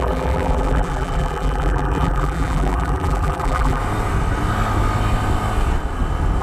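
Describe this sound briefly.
Motorcycle engine running under way as the bike is ridden.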